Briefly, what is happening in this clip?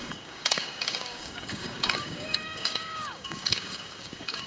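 Slalom gate poles clacking sharply as a ski racer knocks them on the way through the course.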